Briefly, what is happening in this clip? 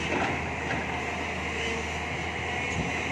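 Tracked excavator's diesel engine running steadily while it digs, with the steel bucket clanking and scraping on rock and soil several times.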